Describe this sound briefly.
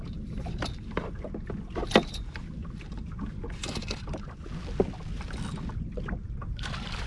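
Water rushing and lapping against the hull of a Sea-Doo FishPro personal watercraft riding at anchor in a strong current: a steady low rumble, broken by scattered short sharp clicks and knocks.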